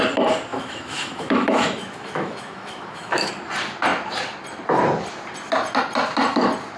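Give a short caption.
Wood-carving chisels clinking against one another and knocking on a solid akash moni (acacia) wood panel as they are handled and used: an irregular string of sharp taps and clinks, some with a brief metallic ring.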